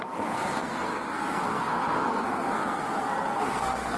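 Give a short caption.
Emergency vehicle engines running as fire apparatus pull out.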